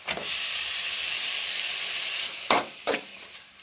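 Chopped tomatoes dropped into hot oil with frying onions and green chillies: a loud sizzle flares up just after the start and stops after about two seconds. Two sharp knocks follow, about half a second apart.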